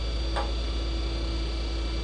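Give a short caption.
Rollback tow truck's engine idling with a steady low rumble and hum.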